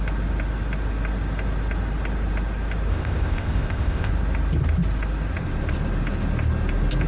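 Van engine idling with the turn-signal indicator ticking steadily, about two ticks a second. There is a short thump about four and a half seconds in, and near the end the engine sound rises as the van pulls away.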